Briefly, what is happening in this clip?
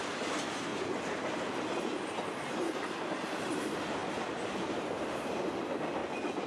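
Diesel freight locomotives pass close by with a deep, steady engine drone.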